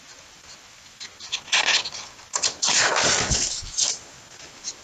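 Pages of a picture book being turned by hand: a few short paper rustles and swishes, the loudest about three seconds in.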